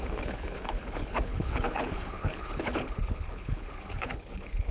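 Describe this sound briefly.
Mountain bike ridden over a rough, eroded dirt road, heard from the handlebar: wind rumbling on the microphone, with frequent sharp clicks and knocks as the tyres hit stones and the bike rattles.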